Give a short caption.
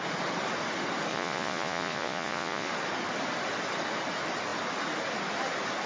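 Rushing mountain stream water, a steady, unbroken rush.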